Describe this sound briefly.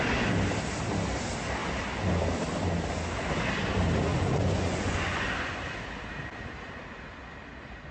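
A train passing along the main line.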